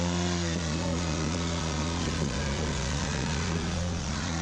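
Motorcycle engine running steadily, its pitch rising and falling slightly just after the start and again near the end.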